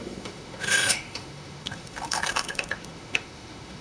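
Metal spoon moved in thick sugar syrup in a stainless steel saucepan: syrup dripping and splashing off the spoon, with a few light clicks of the spoon against the pan about a second in and again around two seconds in.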